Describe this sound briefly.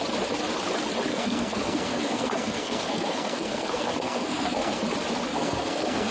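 Shallow rocky stream running steadily over stones.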